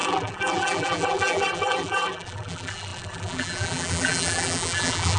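Diesel locomotive air horn sounding a chord, broken into a quick run of short toots that stop a little over two seconds in. The train's steady low rumble carries on after the horn.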